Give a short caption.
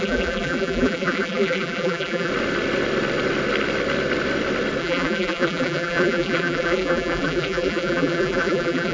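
Steady drone of a helicopter's turbine engine and rotor with a constant high whine, unchanged throughout, heard from on board the aircraft.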